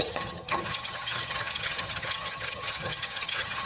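Wooden spatula stirring roasted lotus seeds (phool makhana) around a stainless steel pan, a dense clatter of light seeds knocking and scraping on the metal.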